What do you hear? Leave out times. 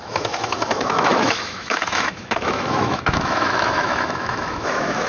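Skateboard wheels rolling on pavement and concrete, broken by sharp clacks of the board popping, landing and striking ledges and banks, several times over.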